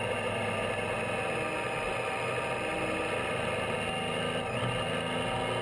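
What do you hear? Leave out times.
Triumph Tiger 800's three-cylinder engine running under way on a climbing road.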